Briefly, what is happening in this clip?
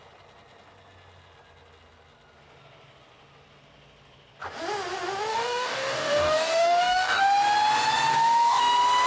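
Electric motorcycle motor and drivetrain whining on a roller dyno.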